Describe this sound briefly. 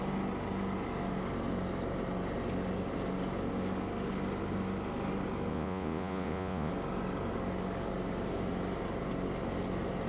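A TroyBilt riding lawn mower's engine running steadily as the mower drives across the lawn.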